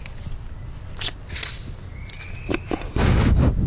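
Handling noise from fingers rubbing and gripping a clip-on lavalier microphone: scattered clicks and scraping, with a louder rubbing rumble about three seconds in.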